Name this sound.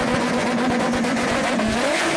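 car engine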